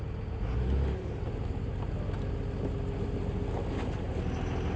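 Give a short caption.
Large rough-terrain forklift's engine running steadily as it lifts and carries airdrop cargo bundles.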